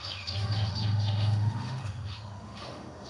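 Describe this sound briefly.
Caged budgerigars chattering and warbling, with fast runs of repeated chirps.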